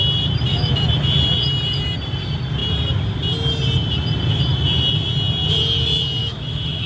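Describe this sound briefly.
Dense slow-moving procession of motorcycles and cars: engines running under a constant shrill, high-pitched tooting din, with voices shouting in the crowd.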